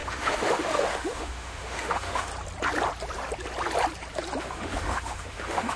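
Shallow water splashing and gurgling in quick, irregular little spurts, over a steady low rumble.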